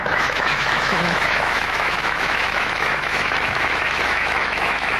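Studio audience applauding, breaking out all at once and going on steadily.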